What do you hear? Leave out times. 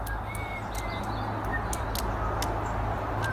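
Small birds chirping on and off in short high notes, over a steady low rumble that grows louder late on.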